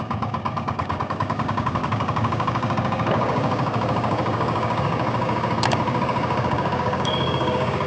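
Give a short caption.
VST Shakti 130 DI power tiller's single-cylinder diesel engine running steadily under load as its rotary tines puddle flooded paddy mud.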